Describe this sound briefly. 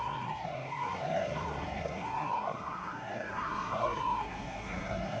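Ambulance siren sounding two patterns at once.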